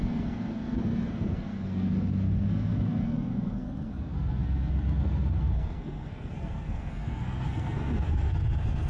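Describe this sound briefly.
Mercedes G-Class off-road vehicle engines running as the 4x4s drive slowly across a grassy field, a steady low hum that rises and falls.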